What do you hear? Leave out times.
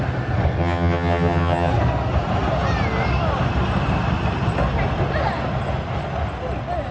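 Arrow Dynamics steel looping coaster train running on its track.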